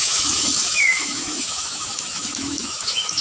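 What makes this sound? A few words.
frying oil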